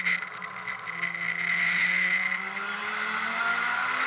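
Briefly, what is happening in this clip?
Inside a Nissan race car on a track lap: the engine is at full throttle.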